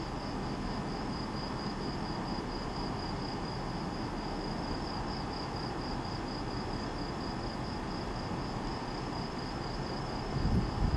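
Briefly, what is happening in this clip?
Crickets chirping steadily in a fast, even pulse over a constant low rumbling background.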